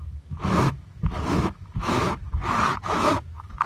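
Brisk back-and-forth rubbing strokes across woven car seat upholstery, about seven strokes at roughly two a second, each a short scratchy swish.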